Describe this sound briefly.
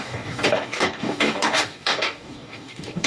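Power supply cables and plastic connectors handled inside a desktop PC's metal case: a steady run of clicks, light knocks and rustling as the leads are routed and plugged in, with a couple of brief squeaks.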